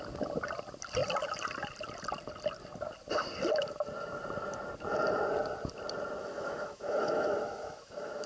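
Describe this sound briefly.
Muffled underwater gurgling and sloshing of water, heard from beneath the surface, with scattered clicks and knocks.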